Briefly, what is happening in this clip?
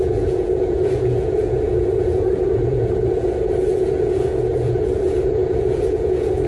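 A steady, even hum, like a machine running, with a faint uneven low rumble beneath it.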